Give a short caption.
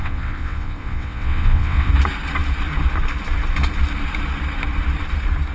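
Wind rumble on an action camera's microphone together with the rattle and clatter of a mountain bike riding fast down a rocky trail, tyres knocking over loose stones.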